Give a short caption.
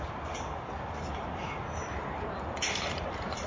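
Steady low background hum at a night ballpark, with a few scattered sharp clicks.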